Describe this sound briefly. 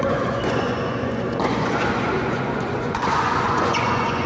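Pickleball rally.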